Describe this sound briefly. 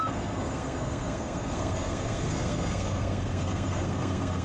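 Diesel engine and hydraulics of a large Komatsu mining excavator running steadily under load as it digs rock.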